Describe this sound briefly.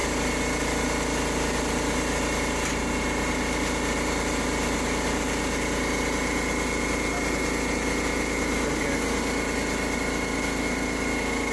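Air compressor running steadily while compressed air blows from a hose over the aluminum quench plates to cool the steel blade during a plate quench.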